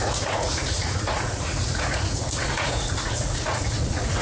A raw recording of thunderstorm that my father recorded, Istanbul, Turkey. Heavy thunderstorm interrupting sleep at 3 am (but it didn't wake me up)